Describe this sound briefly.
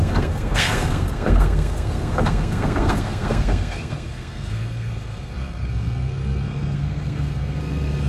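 Nurol Makina Yörük 4x4 armoured vehicle coming down a steep slope.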